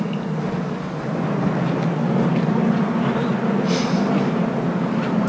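Steady low rumble of distant city traffic, with a brief hiss about four seconds in.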